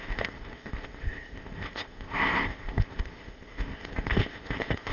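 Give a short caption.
Wind buffeting and irregular thumps and knocks picked up by a chest-mounted GoPro as the wearer bounces on a trampoline.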